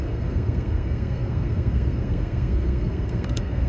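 Steady low rumble of a car driving on a wet road, heard from inside the car: tyre and road noise with the engine underneath. A few faint ticks come near the end.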